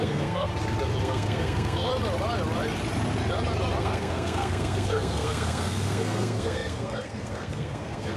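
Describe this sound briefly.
Voices talking at once.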